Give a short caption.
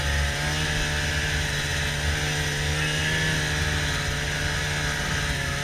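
Snowmobile engine running under way on a trail.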